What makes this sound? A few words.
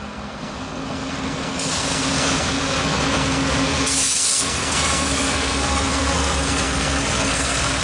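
freight train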